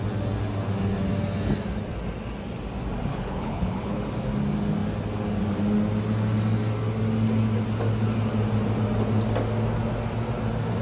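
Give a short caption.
City road traffic.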